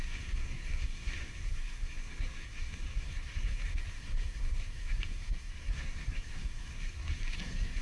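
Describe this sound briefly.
Dog sled running over snow: a steady low rumble from the runners and from wind on the microphone.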